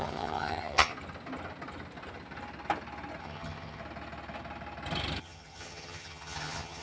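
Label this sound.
tractor engine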